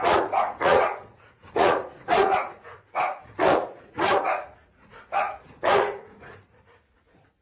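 A dog barking repeatedly, about a dozen barks at half-second to one-second spacing, stopping about five and a half seconds in.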